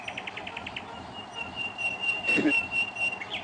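Birds chirping: a quick run of high chirps, then one long, steady, high whistled note.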